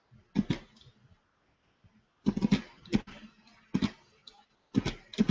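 Irregular clusters of short, sharp clicks and taps from working a computer's input devices while drawing, with quiet gaps between them.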